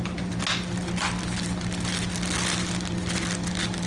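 Clear plastic parts bag crinkling as it is handled, with a sharp click about half a second in as metal hardware is knocked or set down.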